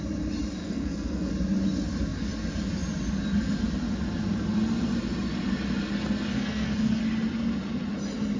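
Amtrak passenger train passing a level crossing, heard from inside a car. Its two diesel locomotives go by first, then the passenger cars roll past with a steady rumble of wheels on the rails.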